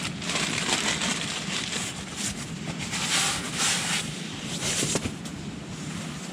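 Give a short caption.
Rustling and crinkling of a plastic bag and a rolled sleeping mat being pulled out of a backpack and unrolled, in irregular bursts.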